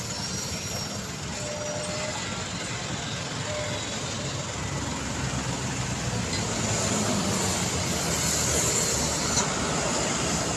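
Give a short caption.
Street traffic: a red light truck loaded with LPG gas cylinders rolls slowly past close by, its engine running.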